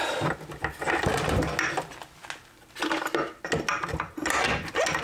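Irregular knocks, clinks and scrapes of metal as the rear half of an aluminum NP242 transfer case is worked up and off the front half and its drive chain.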